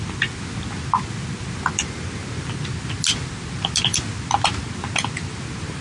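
Calculator keys being pressed in turn: faint, irregular clicks, more of them bunched between about three and five seconds in.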